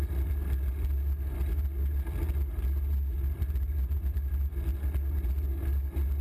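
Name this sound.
wind noise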